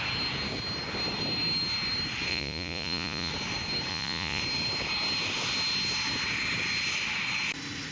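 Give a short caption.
Twin Rolls-Royce BR725 turbofans of a Gulfstream G650ER during a landing rollout, growing louder just after touchdown and running loud and steady with a thin high whine.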